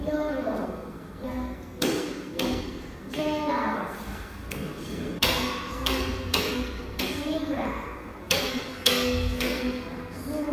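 A recorded children's phonics chant playing: a chanting voice over a beat of sharp knocks about every half second, the knocks strongest in the second half.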